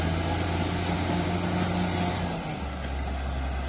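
Caterpillar D6G crawler dozer's diesel engine running steadily under load as it pushes soil with its blade, the engine note dropping a little about three seconds in.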